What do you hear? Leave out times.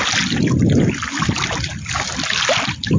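Sea water sloshing and splashing around a person wading in the shallows.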